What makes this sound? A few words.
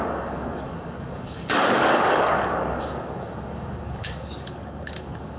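revolver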